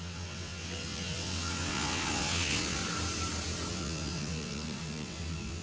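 A motor vehicle passing: a swell of noise that peaks about halfway through and fades, over a steady low hum.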